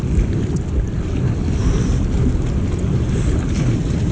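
Sea water sloshing and churning right at the microphone, which sits at the waterline, as someone wades deep through a rocky sea gully. It comes through as a steady heavy low rumble of water and wind buffeting on the mic, with small splashy clicks.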